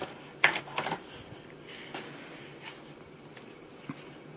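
A clear-plastic spring airsoft pistol being handled: scattered plastic clicks and rustles, the sharpest a little under a second in.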